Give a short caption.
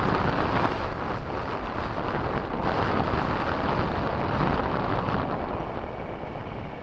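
Wind rushing over a bike-mounted camera's microphone while cycling, mixed with the steady noise of road traffic passing in the next lane.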